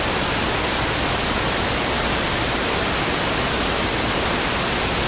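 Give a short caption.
Steady, even static hiss with no engine, voice or other distinct sound standing out of it.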